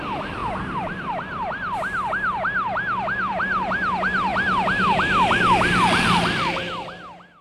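Ambulance siren in a fast yelp, about three falling sweeps a second over a low hum, growing louder for several seconds and then fading out shortly before the end.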